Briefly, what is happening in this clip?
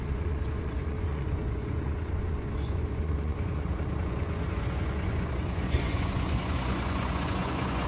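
Mercedes-Benz truck's diesel engine running at low speed, heard from inside the cab.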